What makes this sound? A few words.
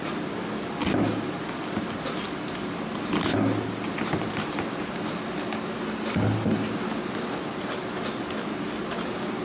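handling noise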